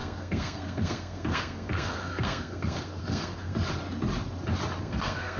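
Sneakered feet marching in place on an exercise mat, soft even footfalls about twice a second, over a steady low hum.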